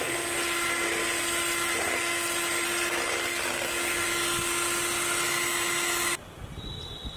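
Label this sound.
blender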